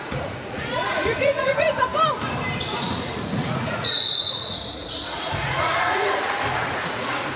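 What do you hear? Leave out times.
Basketball game in an echoing gym: the ball bouncing on the hardwood, sneakers squeaking, and players and spectators calling out.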